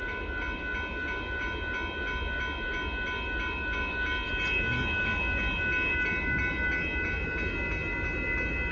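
Railroad grade-crossing bells ringing in a fast, even, repeating pattern over the steady low rumble of a Union Pacific grain train passing the crossing.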